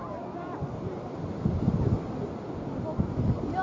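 Wind buffeting the microphone in an uneven low rumble that grows stronger in the second half, with faint distant shouts of children.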